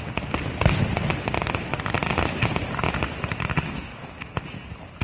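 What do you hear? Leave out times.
Fireworks display.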